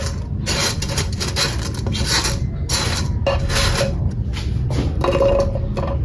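Dry spaghetti strands rattling and rubbing against a nonstick pan as a bundle is laid in and spread out: a series of short rustles with a few sharp clicks.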